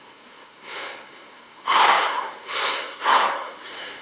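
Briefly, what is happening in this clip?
A man taking about six sharp, forceful breaths with short pauses between them, psyching himself up before a heavy barbell deadlift.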